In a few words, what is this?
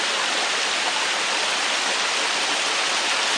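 waterfall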